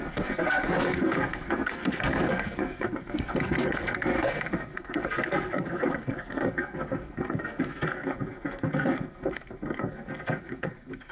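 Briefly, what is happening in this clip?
A garage and its contents rattling and clattering in strong earthquake shaking.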